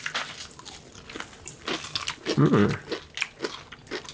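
Crunchy fried chicken wings being bitten and chewed: a run of short crisp crunches from several eaters close to the microphones, with a brief hum from one of them partway through.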